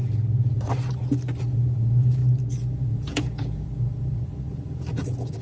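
Soldering a charging-cable wire splice by hand: a few small clicks and taps as the soldering iron and wires are handled, over a low steady hum that fades out about two-thirds of the way through.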